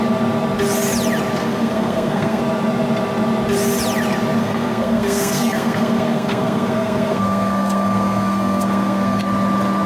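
Woodworking machinery running steadily in a shop, with four brief high hissing sweeps that each fall in pitch during the first half. About seven seconds in, the hum shifts to a different steady tone.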